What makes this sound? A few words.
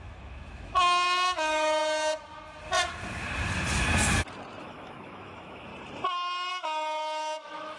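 train horn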